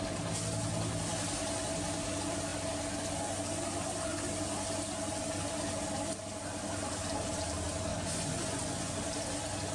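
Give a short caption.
Steady mechanical drone of a motor running, with a constant hum and hiss and no change in speed.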